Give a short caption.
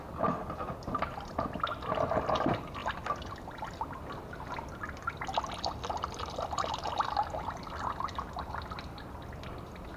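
Engine oil trickling and dripping from a spin-on oil filter that has just been broken loose and is being unscrewed.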